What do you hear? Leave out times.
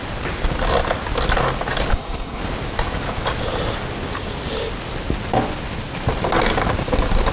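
Scattered light clicks and clinks of hand tools and small screws being handled.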